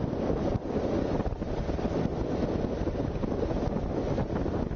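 Heavy wind rumble on the microphone aboard a Kazanka aluminium motorboat running under its Yamaha outboard, with the motor and the water along the hull blended into a steady, dense roar.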